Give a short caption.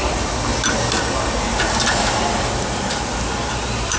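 A few sharp, scattered metallic clicks and ticks as bearing parts are handled and fitted into a Harley star wheel hub, over a faint steady low hum.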